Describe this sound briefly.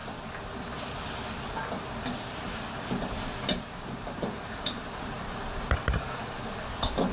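Sauce bubbling and sizzling in a wok over a gas burner.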